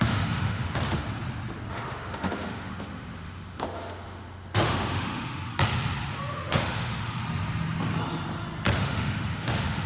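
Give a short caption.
A basketball bouncing and sneakers working on a hardwood gym floor, echoing through the large hall.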